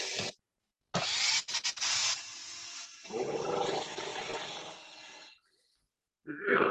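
Small rotary tool (Dremel) whirring as it spins the freshly oiled wheels of a model train truck. The sound comes in a few spurts of a few seconds each and cuts to dead silence between them, as video-call audio does.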